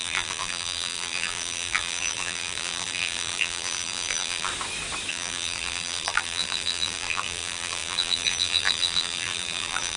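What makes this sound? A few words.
cricket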